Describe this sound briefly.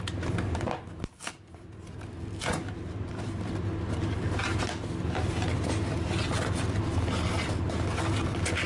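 Cardboard packaging being handled and opened: rustling, tapping and scraping of the box and its flaps, with a few sharper knocks.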